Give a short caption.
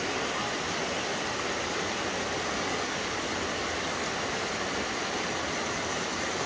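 Shallow rocky river running over and between boulders: a steady, unbroken rush of water.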